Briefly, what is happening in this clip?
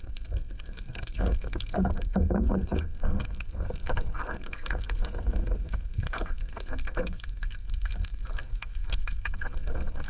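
Underwater ambience on a shallow rocky reef, heard through a camera housing.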